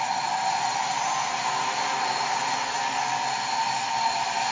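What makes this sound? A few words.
quadcopter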